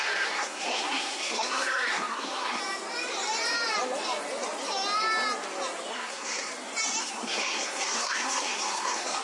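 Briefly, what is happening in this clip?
Young children's high-pitched chatter and calls as they play.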